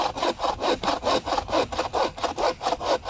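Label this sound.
hand saw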